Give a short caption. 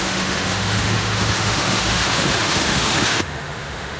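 A car driving on a rain-soaked road: a low engine hum under a steady hiss of wet tyres.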